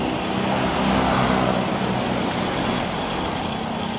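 A Bajaj CT100's small single-cylinder four-stroke engine running steadily under way, with wind and road noise rushing past.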